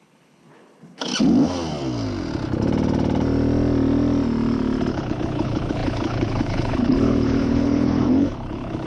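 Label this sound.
engine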